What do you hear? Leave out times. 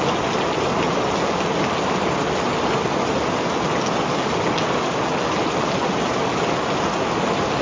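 Rain falling steadily on a wet, puddled surface: an even, unbroken wash of sound that neither swells nor fades.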